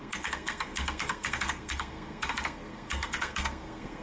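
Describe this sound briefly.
Computer keyboard typing.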